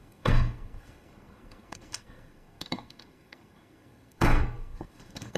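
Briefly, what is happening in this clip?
Steel tweezers clicking and tapping on plastic LEGO bricks as pieces are picked up and pressed into place, in irregular small clicks with a few louder knocks against the table.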